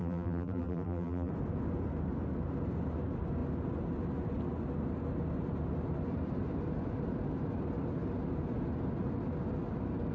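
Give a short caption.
Steady cabin noise of a jet airliner in cruise: a low, even rushing drone of engines and airflow, with a faint steady hum in it.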